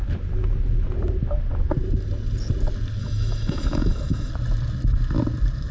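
Low underwater rumble and water noise with faint scattered clicks, then near the end one sharp, loud crack as a band-powered speargun is fired.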